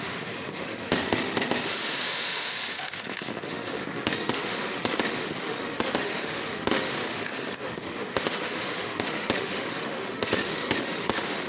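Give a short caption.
Fireworks display.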